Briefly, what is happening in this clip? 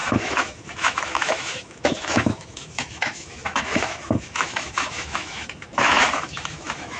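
Dry sand crumbled between the fingers and trickling back onto a heap of sand: faint scattered crackles and soft trickling.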